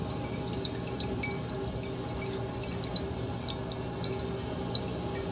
Soundscapes > Other
Still hum shine drops 01/29/2023
Still hum shine drops